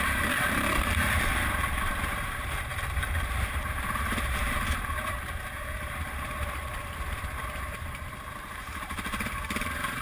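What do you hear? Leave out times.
Dirt bike engine revving up and easing off over rough singletrack.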